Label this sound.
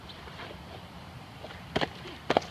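voices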